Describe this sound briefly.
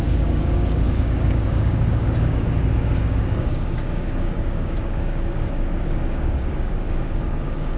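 Inside a Mercedes-Benz Actros truck cab.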